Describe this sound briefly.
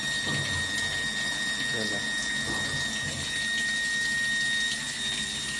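Water running steadily into the tub of a Samsung top-load washing machine through its water inlet valve, a test fill to check whether the valve lets water in.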